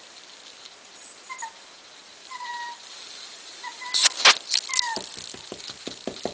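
Corgi puppy whimpering in short, high, falling whines. About halfway through there is a loud sharp knock, followed by a quick run of soft low thumps.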